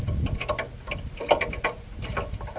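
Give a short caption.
Scattered light clicks and knocks over a low rumble, from fishing tackle and a fish being handled in a small aluminum boat.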